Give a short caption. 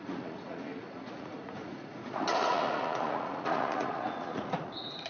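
Racquetball rally: the hollow rubber ball cracking off racquets and the court walls in a few sharp hits, echoing in the enclosed court.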